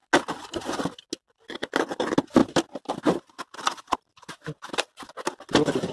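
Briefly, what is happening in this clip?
Snap-off utility knife slicing and scraping through packing tape and cardboard on a shipping carton, with irregular clicks and rustles as the box is handled.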